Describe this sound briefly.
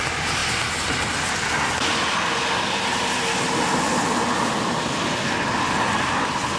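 Freeway traffic on a rain-soaked road: a steady hiss of tyres on wet pavement that swells and eases as cars pass.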